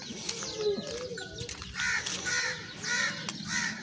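Birds calling: a lower, wavering call in the first second and a half, then four loud calls about half a second apart from about two seconds in, over light chirping.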